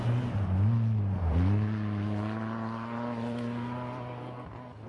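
Ford Fiesta ST rally car driving past at speed. Its engine note dips sharply about one and a half seconds in, then climbs and holds high as the car pulls away and fades near the end.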